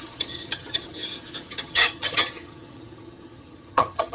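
Metal spatula scraping and clinking against a nonstick kadai as a rolled omelette is lifted out: a run of clicks and scrapes, the loudest about two seconds in, then a quieter pause and a few more sharp clinks near the end.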